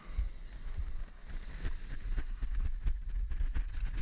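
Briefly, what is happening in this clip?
Wind rumbling on a mouth-mounted GoPro, and shorebreak whitewater splashing against a surfboard and the surfer's body as he wades in and starts paddling.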